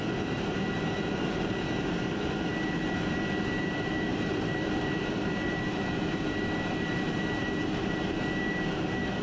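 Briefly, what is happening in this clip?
Boeing 747-400's General Electric CF6-80C2 turbofans at takeoff thrust, heard inside the cabin over the wing during the takeoff roll. A steady, loud wash of engine and rolling noise with a constant low hum and a high fan whine running through it.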